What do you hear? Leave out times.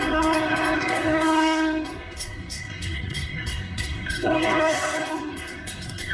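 A locomotive horn sounds the grade-crossing signal: two long blasts, a short one and a long one, over the steady ringing of the crossing bell.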